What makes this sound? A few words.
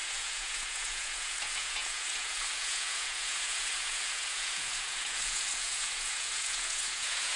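frying food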